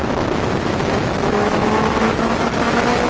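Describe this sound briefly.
Onboard sound of the BMH Comic Book Special race car's engine under hard acceleration, its pitch climbing in long steady pulls, with wind rushing over the open cockpit.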